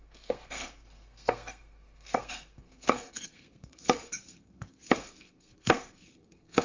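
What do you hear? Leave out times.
Chef's knife cutting vegetables on a wooden cutting board.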